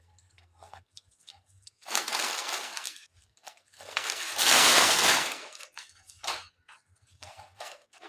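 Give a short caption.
Rustling and crumpling of papers and packaging being handled, in three bursts.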